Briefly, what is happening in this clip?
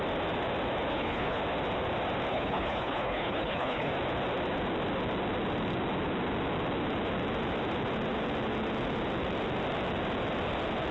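Steady rushing wind and propeller noise picked up by a camera mounted on a small aircraft in flight, with a faint motor whine that wavers slightly in pitch.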